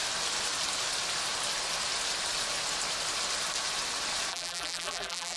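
Diced bacon frying in olive oil in a wok over maximum heat: a steady sizzle with fine crackling, with the range hood fan running underneath.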